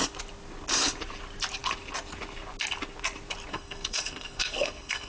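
A person slurping up thin somyeon noodles dressed in spicy whelk salad, two short slurps near the start and about a second in, then chewing with mouth open, with many irregular wet smacking clicks.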